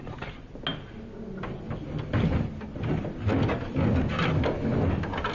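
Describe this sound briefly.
A cloth wiping and rubbing against the plastic parts inside an opened photocopier.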